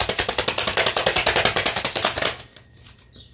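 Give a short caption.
A deck of tarot cards being shuffled.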